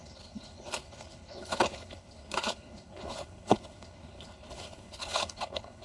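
Small short-handled shovel digging into soil: faint, irregular scrapes and knocks a second or so apart, with one sharper knock a little after three and a half seconds in.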